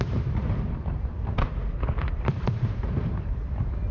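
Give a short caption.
Aerial fireworks shells bursting in quick, irregular succession: a string of sharp bangs, several close together at times, over a steady low rumble.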